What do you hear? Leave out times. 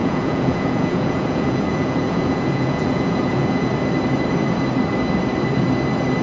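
Steady cabin running noise of the Linimo HSST maglev train gliding along its elevated guideway, with a faint steady high whine over the hum.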